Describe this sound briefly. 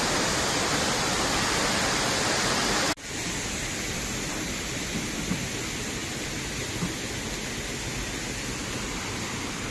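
A waterfall's water rushing steadily over rock.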